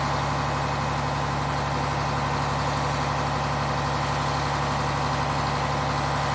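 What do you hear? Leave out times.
Truck diesel engine running steadily at idle, powering the hydraulics of a truck-mounted Effer 210 knuckle-boom crane as its boom moves.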